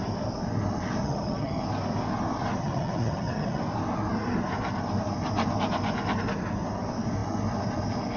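Small handheld torch flame hissing steadily as it is passed over a wet acrylic paint pour, then shut off about a second before the end.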